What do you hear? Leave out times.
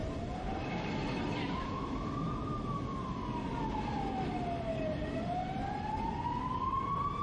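An emergency vehicle's siren wailing.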